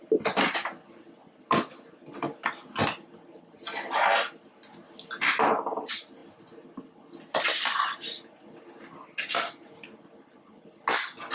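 Aluminium bottom cover of a 2008 unibody MacBook being handled and fitted onto the metal case: a series of irregular metallic clacks and taps, with longer scrapes about three and a half and seven and a half seconds in.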